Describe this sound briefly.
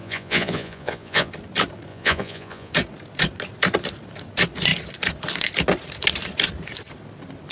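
Hands working slime.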